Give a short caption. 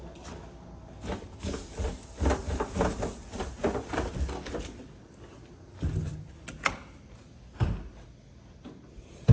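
Footsteps and knocks of someone walking through rooms and handling a door.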